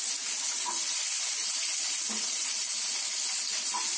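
Small onions (shallots) frying in hot oil in a non-stick kadai, a steady sizzling hiss.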